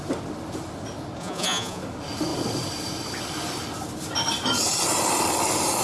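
A person slurping ramen noodles: one long, loud, hissing slurp about four and a half seconds in, lasting over a second. A short sharp click about one and a half seconds in.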